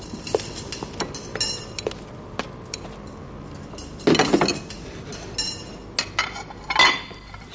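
Cutlery and dishes clinking: a scattering of sharp clinks, with louder clusters about four seconds in and again about six and a half seconds in.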